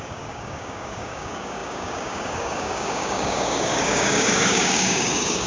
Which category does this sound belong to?
Sound effects > Vehicles